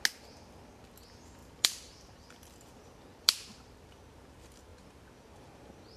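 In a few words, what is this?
knock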